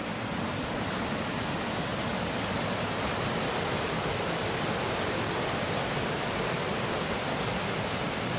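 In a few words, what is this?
waterfall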